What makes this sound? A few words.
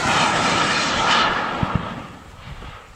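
missile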